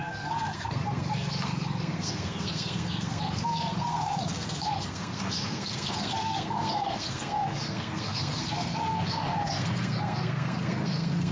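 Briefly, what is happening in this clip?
Birds calling faintly.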